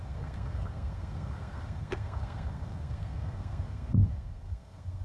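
Canoe being paddled through still water: a soft steady swish of the paddling, a light click about two seconds in, and one loud hollow knock about four seconds in.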